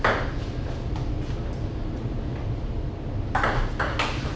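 Table tennis ball: one sharp click just after the start, then a quiet gap. About three and a half seconds in a rally begins, with quick clicks of the celluloid ball on paddles and table a few tenths of a second apart.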